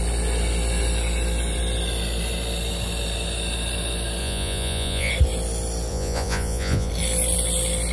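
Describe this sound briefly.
Steady electrical hum in a small room, with a few faint soft knocks.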